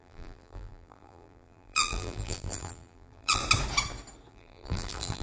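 Small Chihuahua-type dog yapping in three high-pitched bursts while excited at play.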